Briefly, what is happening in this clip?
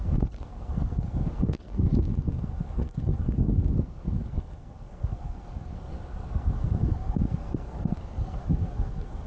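Wind buffeting the camera microphone in uneven low gusts, with a few brief knocks.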